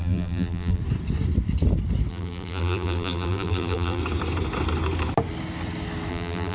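Komatsu mini excavator's diesel engine running as the machine works in dirt. About five seconds in there is an abrupt change to a steadier engine sound with a level hum.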